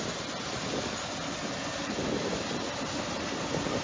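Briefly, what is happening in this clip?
CLAAS Lexion 530 combine harvester working through spring barley, its engine and threshing machinery running under load.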